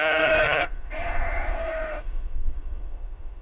hupperdange, sheep pasture
On a windy hill. A big group of sheeps baaing to the stranger at the road.
Hupperdange, Schafweide
Auf einem windigen Hügel. Eine große Gruppe von Schafen blökt den Fremden auf der Straße an.
Hupperdange, pâture de moutons
Sur une colline dans le vent. Un grand troupeau de moutons bêlant à un étranger sur la route.
Heinerscheid, Luxembourg, 13 September 2011, 17:30